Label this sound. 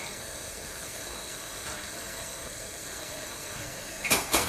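water tap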